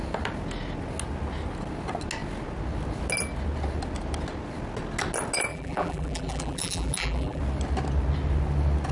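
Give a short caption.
Scattered metallic clicks and clinks of a screwdriver and small steel parts (presser foot, throat plate, feed dogs and their screws) of a Singer 20U33 industrial sewing machine being unscrewed, lifted off and set back in place.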